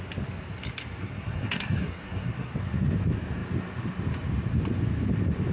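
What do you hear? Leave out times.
Stihl MS 192 TC top-handle chainsaw pulled over on its recoil starter, the engine turning over without firing because it has no ignition coil.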